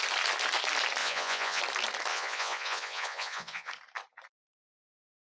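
Audience applauding, a dense patter of many hands clapping that thins out and then cuts off abruptly about four and a half seconds in.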